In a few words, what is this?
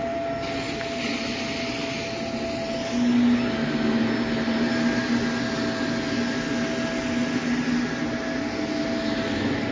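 vacuum cleaner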